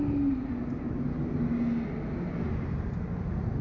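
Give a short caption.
Steady low rumble of wind buffeting the onboard camera microphone as the SlingShot ride capsule bounces and spins in the open air.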